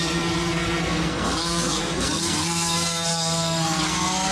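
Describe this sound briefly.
Several small youth dirt bike engines running at once: one holds a steady buzz while others rev up and down.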